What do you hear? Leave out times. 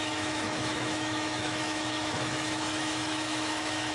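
Vacuum running steadily with a steady whine while its hose nozzle sucks up ash and pellet dust from the floor of a pellet grill's barrel. A few short clicks sound over it.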